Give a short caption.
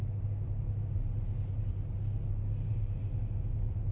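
Steady low rumble of a car travelling at highway speed, heard from inside the cabin.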